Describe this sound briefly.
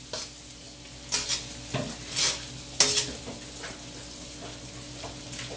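A slotted spatula scrapes and taps against a wok as scrambled eggs are stirred and turned, over a soft frying sizzle.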